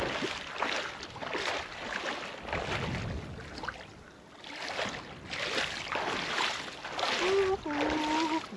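Shallow sea water sloshing and splashing around a person's legs as he wades, in repeated surges one or two a second. A short voice sound comes near the end.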